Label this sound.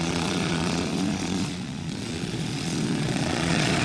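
lawn mower engine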